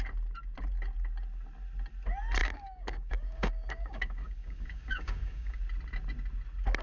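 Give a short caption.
A snowplow vehicle's engine running while its steel blade scrapes, clanks and rattles as it pushes snow along a driveway.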